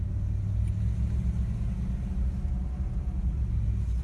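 A 1962 Cadillac's 390 V8 and tyres heard from inside the cabin while driving: a steady low rumble.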